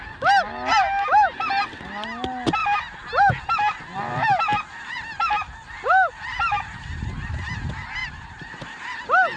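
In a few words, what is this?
snow goose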